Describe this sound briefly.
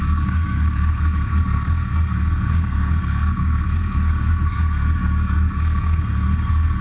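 Textron Wildcat XX side-by-side's engine idling steadily while the machine sits still, heard from inside the cab as an even low hum with a thin steady whine above it.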